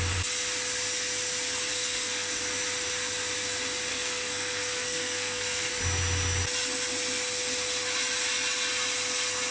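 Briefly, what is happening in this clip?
Media blasting cabinet running: a steady loud hiss of abrasive blasted from the gun nozzle onto the steel charger case, with a low hum that drops in and out several times.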